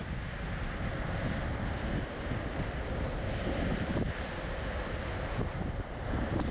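Wind buffeting the microphone of a camera carried by an inline speed skater at race speed: a loud, steady rushing roar, heaviest in the low end.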